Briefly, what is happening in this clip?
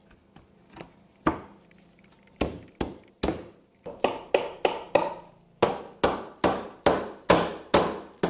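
A mallet knocking the joints of a cherry table frame home.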